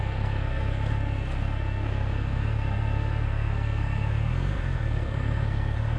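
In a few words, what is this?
motorcycle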